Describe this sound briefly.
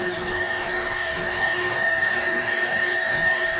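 Drill press running a nine-spindle multiple-spindle drilling head at its slowest speed, drilling nine holes through HDPE plastic. It gives a steady whine made of several tones.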